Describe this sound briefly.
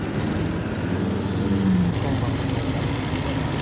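Motorcycle engine running steadily while riding slowly in traffic, with road noise and the surrounding traffic mixed in.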